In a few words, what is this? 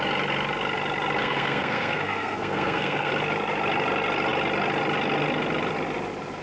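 diesel engine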